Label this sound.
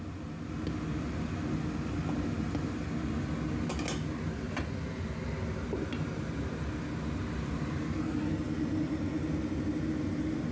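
spatula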